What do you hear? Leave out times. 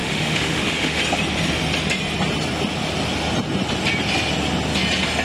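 Pakistan Railways passenger coaches rolling past, wheels clattering steadily on the rails.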